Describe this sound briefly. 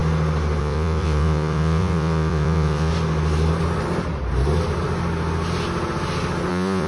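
Engine of an M677 tracked missile transport vehicle running steadily.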